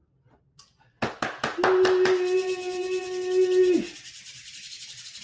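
Rubbing and scraping noise close to the microphone. It opens with a rapid run of clicks, and a steady held tone sounds over it for about two seconds before falling in pitch as it ends.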